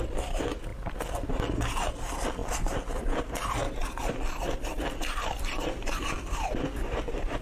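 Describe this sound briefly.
Shaved ice crunching as it is bitten and chewed from small hand-packed lumps, a dense, continuous run of crunches, along with the scrape of fingers gathering and pressing the soft ice.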